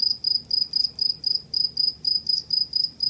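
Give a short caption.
A cricket chirping at night.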